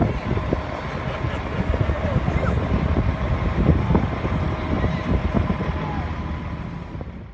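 Outdoor street noise: a loud, uneven low rumble with faint voices in it, cut off suddenly near the end.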